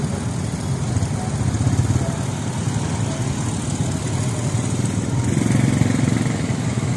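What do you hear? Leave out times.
Street traffic: motorcycles and cars running and moving slowly past in a steady rumble.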